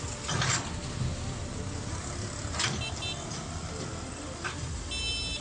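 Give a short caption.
Excavator's diesel engine running steadily while the bucket works the bank, with a few brief scraping knocks.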